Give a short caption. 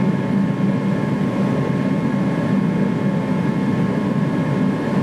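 Multi-burner gas forge running: a loud, steady low rush of burning gas with faint steady whistling tones above it, unchanging throughout.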